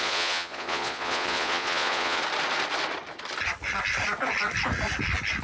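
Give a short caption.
A flock of domestic ducks quacking.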